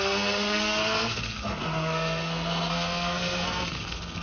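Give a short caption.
FD3S Mazda RX-7 race car's engine heard from inside the stripped cockpit under hard acceleration. Its pitch climbs through each gear and drops sharply at each of several gear changes.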